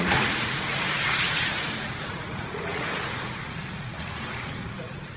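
A big splash as a person in a life jacket drops into the pool, followed by churning splashes of swimming that ease off over the next couple of seconds. A steady low hum runs underneath.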